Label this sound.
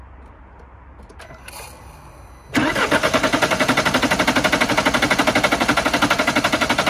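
car engine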